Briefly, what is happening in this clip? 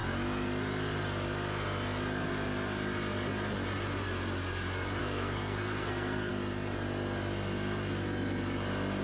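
ATV engine running under varying throttle.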